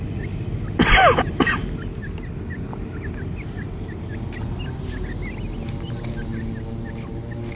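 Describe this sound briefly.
Soft, short chirps scattered throughout from foraging francolins, over a steady low hum.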